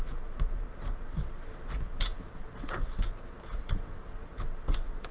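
Butter slime being squished and stretched in the hands, giving irregular small clicks and pops over soft handling noise.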